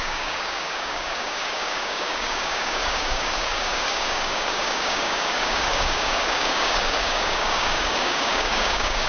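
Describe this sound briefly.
Steady rush of river water running over a rocky riffle, with gusts of wind buffeting the microphone in low rumbling bursts.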